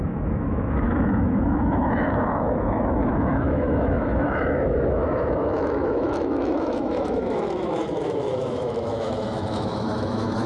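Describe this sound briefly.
Loud jet engine noise of a military fighter jet flying overhead, with a sweeping, phasing quality as the aircraft passes.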